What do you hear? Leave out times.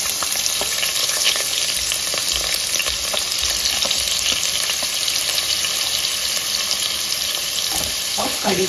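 Chopped onions sizzling in hot oil in a kadhai with green chillies.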